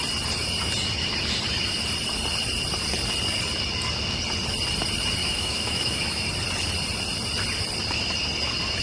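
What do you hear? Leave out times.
Night crickets trilling steadily in chorus at two high pitches.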